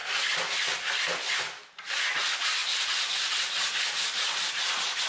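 Coarse 80-grit sandpaper on a wooden block being scrubbed by hand over a rusty steel saw plate to take it down to bare metal: rapid, even back-and-forth scraping strokes, with a brief pause about one and a half seconds in.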